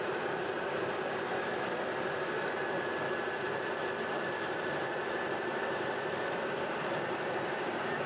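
Metal lathe running steadily while an indexable-insert cutting tool turns down brass stock to a smaller diameter, with a faint high steady tone over the machine's running noise.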